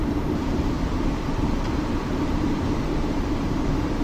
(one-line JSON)
{"title": "Puerto Yartou, Región de Magallanes y de la Antártica Chilena, Chile - storm log - puerto yartou breeze", "date": "2019-03-12 11:09:00", "description": "Light breeze at Poerto Yartou shore, wind SW 2 km/h.\nThe son of Swiss immigrants, Alberto Baeriswyl Pittet was founding in 1908 the first timber venture in this area: the Puerto Yartou factory.", "latitude": "-53.89", "longitude": "-70.14", "altitude": "7", "timezone": "America/Punta_Arenas"}